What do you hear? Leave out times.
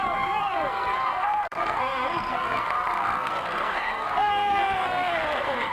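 Football crowd shouting and cheering, many voices overlapping at once.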